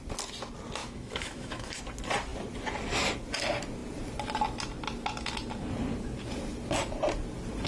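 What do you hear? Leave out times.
Plastic LEGO bricks clicking and clattering: irregular small clicks as pieces are handled and pressed together.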